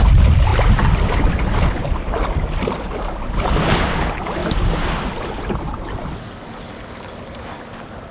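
Wind buffeting the microphone, a heavy low rumble with gusting hiss that dies down about six seconds in, leaving a quieter steady rush of wind.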